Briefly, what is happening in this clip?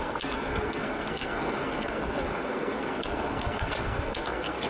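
Close-miked eating sounds of fish curry eaten by hand.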